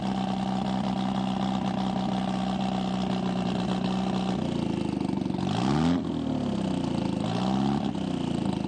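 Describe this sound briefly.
Merkur XR4Ti race car's four-cylinder engine running in staging.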